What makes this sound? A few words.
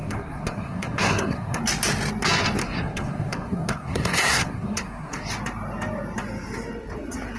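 plastic container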